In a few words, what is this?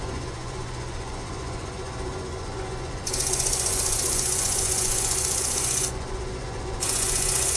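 disc sander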